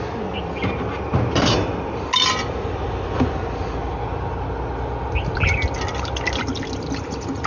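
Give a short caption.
Steel kitchen utensils clinking and scraping against each other.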